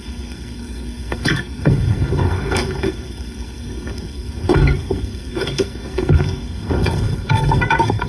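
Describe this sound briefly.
Wooden spoon stirring and scraping sliced onions, baby carrots and garlic around a stainless steel stock pot, with irregular knocks against the pot over a light sizzle as the vegetables sauté to soften.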